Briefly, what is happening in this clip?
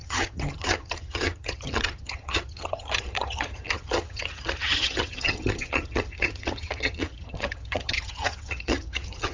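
Close-miked crunching and chewing of crispy fried chicken coated in cheese sauce: dense, sharp crackles of the breaded crust with wet chewing between bites.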